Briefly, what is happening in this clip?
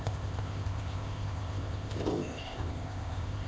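A steady low hum runs throughout, with a few brief rustles and taps of thin aluminium sheet being handled and pressed by hand.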